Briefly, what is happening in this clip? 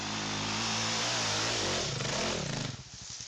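Dirt bike engine revving as the bike approaches, its pitch rising and falling with the throttle, growing steadily louder to a peak.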